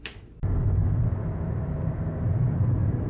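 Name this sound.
car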